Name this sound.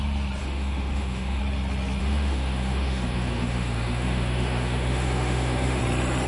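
tractor engine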